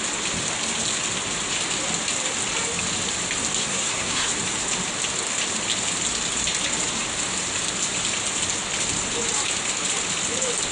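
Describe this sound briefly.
Heavy rain falling steadily on roofs and ground, with water streaming off a roof edge.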